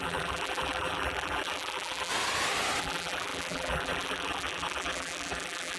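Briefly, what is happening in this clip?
Upright vacuum cleaner running on a hardwood floor, its steady rushing sound swelling and fading as it is pushed back and forth.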